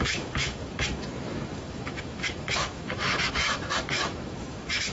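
Dry pastel stick scratching across rough toned paper in short, irregular strokes, faint.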